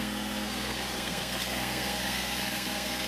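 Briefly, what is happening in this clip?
Kubota tractor's diesel engine running steadily as its front-loader bucket presses down on plastic RC car bodies.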